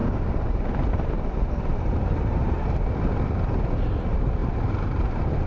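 Motorcycle under way on the road: steady engine and wind noise over the microphone.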